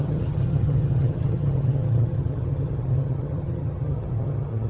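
A low steady rumble that slowly fades away, with nothing else clearly heard.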